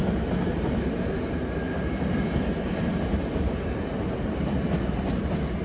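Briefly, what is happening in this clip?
Electric passenger train running on the tracks.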